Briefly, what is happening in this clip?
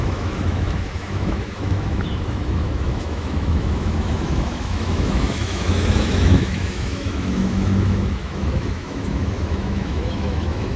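City street traffic: cars and vans passing on a road with a steady low engine and tyre rumble.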